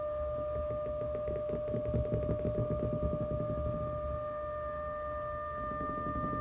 Sound effects > Objects / House appliances
A bed servo motor lowering with creaks.